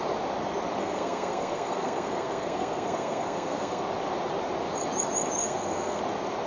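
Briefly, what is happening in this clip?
Steady rushing of river water flowing past an angler wading in the current.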